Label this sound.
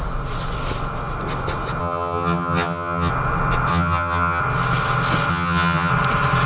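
grass rustling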